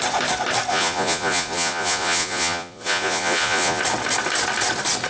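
A peeled carrot rubbed quickly back and forth over the coarse grating blade of a flat plastic slicer-grater: a fast run of rasping strokes, with a brief pause about two and a half seconds in.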